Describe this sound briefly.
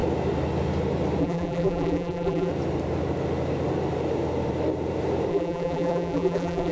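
KiHa 40 diesel railcar under way, heard from inside the car: the diesel engine's steady low hum over the rumble of wheels rolling on the rails.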